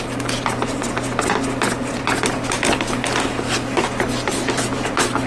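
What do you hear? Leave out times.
Scattered light clicks and taps of hard plastic as an NC Mazda MX-5 Miata's centre console trim panel is handled and a screwdriver works the shift boot frame's tabs into their slots, over a faint steady low hum.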